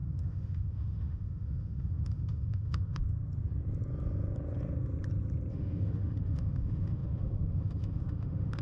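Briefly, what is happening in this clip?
Steady low rumble of wind on the microphone, with a few small clicks as the hook and line are handled while a small mangrove snapper is unhooked.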